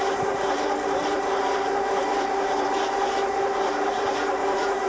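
Kasto twin A4 double-column automatic bandsaw running with a steady hum of several tones while its saw bow rapids down toward the material, not yet cutting.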